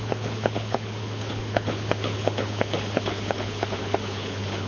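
Beekeeper's smoker bellows being pumped in quick puffs, about three a second, to smoke the bees before the hive is opened further. Under it, a steady buzzing hum of honeybees.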